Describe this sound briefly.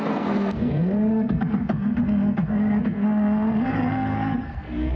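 Lamborghini Huracán V10 revving up through several upshifts.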